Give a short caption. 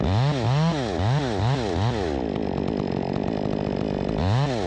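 Two-stroke chainsaw idling between short revs of the throttle.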